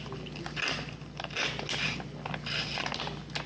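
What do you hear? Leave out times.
Foil juice pouch crinkling and crackling in the hand as it is squeezed and sucked on through its straw.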